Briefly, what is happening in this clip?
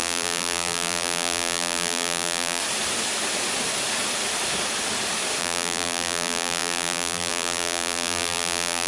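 Small waterfall pouring over a rock face and splashing into a pond: a steady, unbroken rushing splash.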